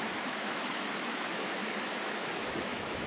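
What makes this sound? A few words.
stream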